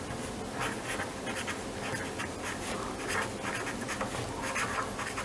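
Felt-tip pen writing on paper: faint, short scratchy strokes as a word is written out.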